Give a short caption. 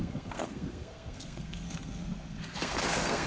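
Wind buffeting the microphone over river water.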